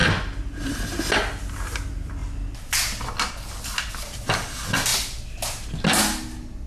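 Aluminium pressure cooker lid being seated and locked onto the pot: a series of metal clanks and clicks as the lid and handles are worked. The loudest comes about six seconds in and rings briefly.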